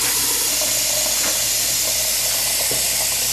Sound effects > Natural elements and explosions
A sink water pouring into a kettle.